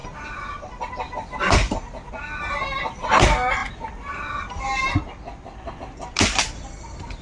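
Three sharp chopping blows into a log, firewood being split by hand, with hens clucking between the blows.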